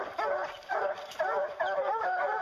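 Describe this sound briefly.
A pack of bear hounds barking and baying together at the foot of a tree, many voices overlapping without a break: the tree bark of hounds that have a black bear treed.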